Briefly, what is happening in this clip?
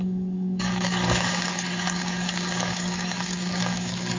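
Stick (arc) welding with a 6013 electrode.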